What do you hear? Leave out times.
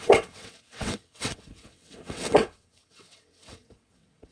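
A small dog sneezing close to the microphone.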